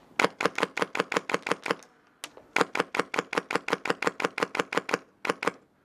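Airsoft electric gun (AEG) firing in full-auto bursts at about eight shots a second: a burst of about a dozen shots, a short pause, a longer burst of about twenty, then two more shots.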